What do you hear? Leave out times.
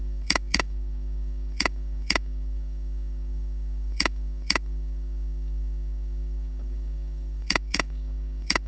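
Computer mouse clicks: about fourteen sharp single clicks at irregular intervals, some in quick pairs, over a steady low electrical hum.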